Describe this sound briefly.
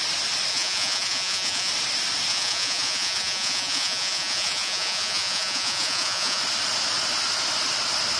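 Steady rush of a tiered cascade waterfall spilling over rock ledges, with a steady high hiss.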